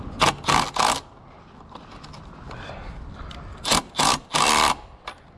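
Cordless impact driver hammering a strand clamp bolt in short trigger pulls: three quick bursts about half a second in and three more about three and a half seconds in.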